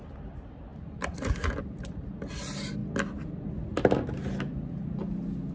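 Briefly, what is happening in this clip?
Books and stationery handled on a desk: books slid and shuffled, a brief rustle, and a few light knocks as things are picked up and set down.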